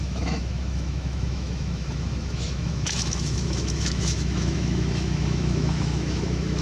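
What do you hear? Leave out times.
Steady low outdoor rumble.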